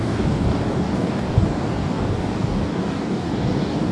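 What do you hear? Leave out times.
Steady rush of sea surf breaking on the beach, mixed with wind.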